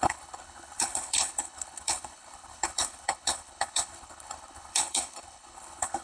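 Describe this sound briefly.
Small tactile pushbuttons on a circuit board clicking as they are pressed to type text on a two-button binary-search keyboard.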